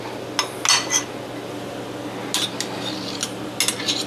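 Metal spoon clinking against ceramic dishes while serving out pats of butter: about ten separate sharp clinks in small clusters.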